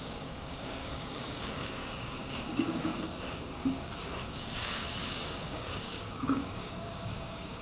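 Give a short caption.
Garden hose spray nozzle hissing steadily as a jet of water is sprayed onto a window screen's mesh and frame.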